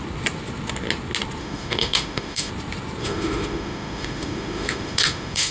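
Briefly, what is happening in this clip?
White 3D-printed plastic parts clicking and snapping as a finned ring is worked by hand into its square frame. The clicks come irregularly.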